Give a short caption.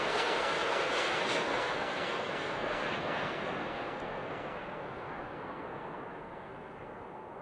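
Boeing 787 Dreamliner's twin jet engines at takeoff thrust as it lifts off and climbs away.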